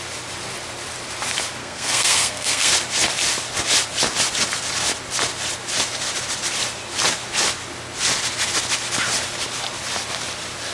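Bed sheet rustling and scratching in quick, irregular bursts as a cat grips, bites and kicks at the fabric, busiest through the middle and thinning out near the end.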